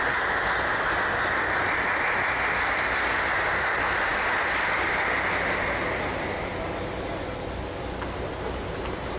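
Spectators applauding at the end of a table tennis match, dying away about six and a half seconds in; a few faint clicks follow.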